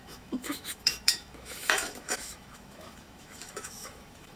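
Chopsticks and a stainless-steel ladle clinking and knocking against the metal hot pot: a cluster of light clicks and clinks over the first two and a half seconds, then quieter.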